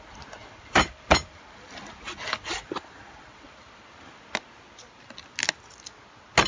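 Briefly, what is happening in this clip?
A chef's knife cutting the backbone out of a quail on a plastic cutting board. It makes irregular sharp clicks and taps as the blade meets the small bones and the board, with light scraping in between.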